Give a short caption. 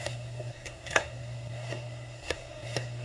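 Kitchen knife chopping through a peeled potato onto a plastic cutting board: a string of sharp knocks.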